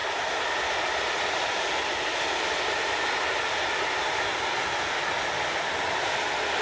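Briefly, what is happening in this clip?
A freight train of open coal wagons rolls past close by, with the loud, steady rolling noise of its steel wheels on the rails.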